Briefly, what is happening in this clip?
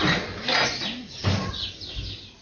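Plastic pipe fittings and tools handled on a tiled floor.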